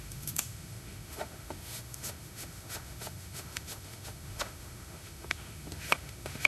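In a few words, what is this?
papaya peeler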